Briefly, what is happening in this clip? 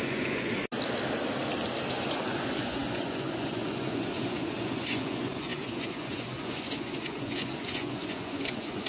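Steady rushing of a small rocky creek.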